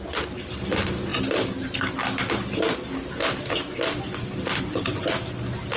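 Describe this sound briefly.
Raw white Dinurado rice grains crunching between teeth as a person chews right at the microphone.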